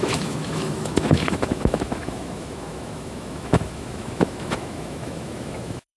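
A few sharp knocks and clicks over a faint background hiss, with the engine off: handling noise from a hand and camera bumping against the mower's body and clutch. The loudest knock comes about one and a half seconds in.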